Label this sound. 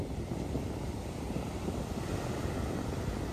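ocean surf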